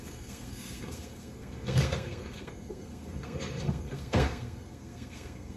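A kitchen cupboard door knocking open and shut: a dull knock about two seconds in and a sharper, louder one about two seconds later, over a low steady hum.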